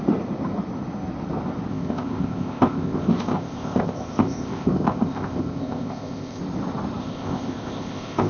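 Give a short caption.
Passenger coaches of a steam-hauled train rolling slowly past at close range, wheels clicking and knocking irregularly over the rail joints above a steady rumble.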